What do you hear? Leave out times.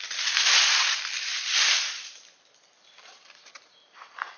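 Thin plastic carry-out bag crinkling and rustling as a takeout food container is pulled out of it, in two long loud stretches with shorter rustles between.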